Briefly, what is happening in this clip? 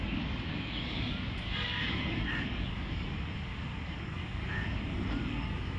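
Scattered short bird calls over a steady low outdoor rumble.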